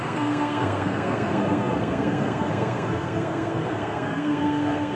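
ATR 72-600's Pratt & Whitney PW127-series turboprop engines running on the ground at low power: steady propeller and engine noise with a thin high turbine whine that falls slowly in pitch.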